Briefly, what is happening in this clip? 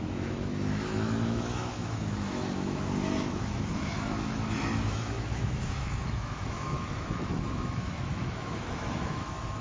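Diesel engines of an SNCF bimode AGC railcar (B 81801) working under power as the train pulls away.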